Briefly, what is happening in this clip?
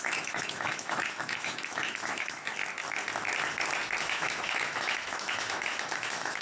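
A small group of people applauding.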